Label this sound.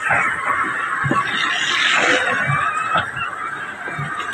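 diesel engine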